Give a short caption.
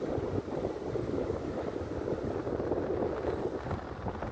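Wind buffeting the microphone on a moving motorcycle, over a low rumble of road and engine noise.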